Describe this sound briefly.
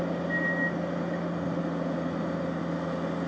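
PistenBully 300 Winch snow groomer's diesel engine running steadily.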